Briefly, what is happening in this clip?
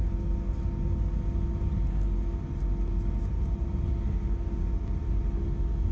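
Cabin noise of an Airbus A320-family jet during its landing rollout, ground spoilers up: a heavy, steady low rumble from the engines and the wheels on the runway.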